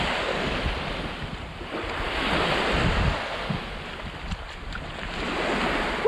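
Small surf washing onto a sandy beach, swelling and falling away every few seconds, with wind buffeting the microphone.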